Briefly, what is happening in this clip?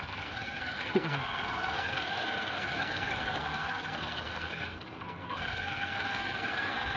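A 1/10-scale RC car's motor and gears whining at a steady pitch as it drives.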